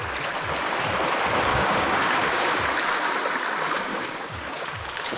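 Water washing and sloshing, swelling louder about one and a half seconds in and easing off again, over a steady low rhythmic pulsing.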